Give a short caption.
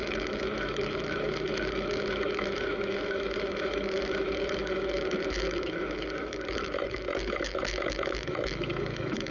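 Steady engine drone of road traffic, motorcycles and cars, heard while riding in among them.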